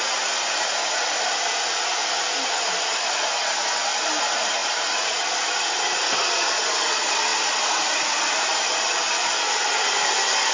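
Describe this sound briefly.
A hair dryer blowing steadily.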